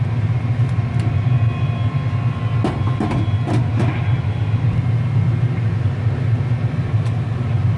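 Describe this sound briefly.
A steady low hum of kitchen machinery runs throughout.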